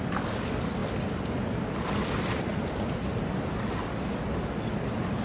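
Steady rushing of a swollen river mixed with wind on the microphone, with a few faint splashes as a man wades into the water.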